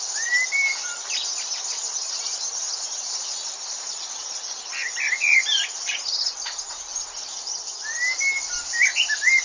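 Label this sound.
birds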